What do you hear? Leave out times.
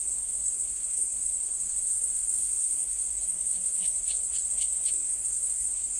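Steady high-pitched drone of insects.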